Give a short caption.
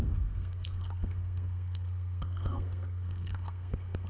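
Close-miked wet mouth sounds made with the lips right at the microphone: irregular clicks, smacks and sucking.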